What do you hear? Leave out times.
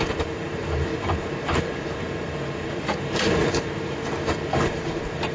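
Scattered light clicks and knocks of hands handling ribbon cables and the metal drive cage inside an open desktop computer case, over a steady hum.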